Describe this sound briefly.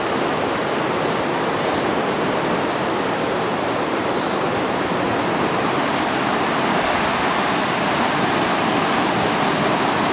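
Flooding river rushing past.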